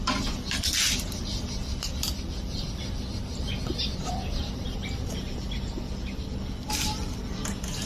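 Scattered light clicks and rustles of wiring and small parts being handled inside an opened microwave oven, over a low steady hum.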